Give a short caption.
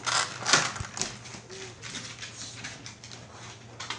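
A puppy moving about at a wooden baby gate and on a hardwood floor.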